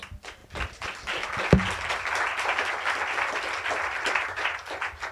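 Audience applauding: a few scattered claps that swell into full applause about a second in, then thin out near the end. A single thump about a second in is the loudest moment.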